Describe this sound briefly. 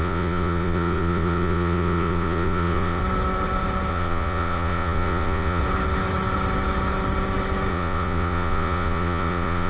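Motorcycle engine running at a steady cruising speed, its pitch drifting slightly up and down, over a low rumble of wind on the microphone.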